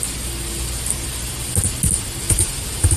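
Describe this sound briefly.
Typing on a computer keyboard.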